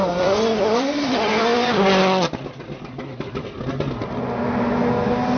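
World Rally cars' turbocharged 1.6-litre four-cylinder engines driven flat out on a gravel stage. The first revs up and falls back through quick gear changes and cuts off abruptly about two seconds in. A second car's engine follows, climbing steadily in pitch.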